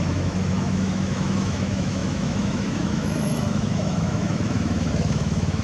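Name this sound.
engine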